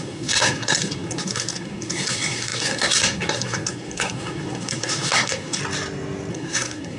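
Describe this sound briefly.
Kitchen knife slicing red onion over a stainless steel plate: irregular crisp cuts and clicks of the blade, some against the plate.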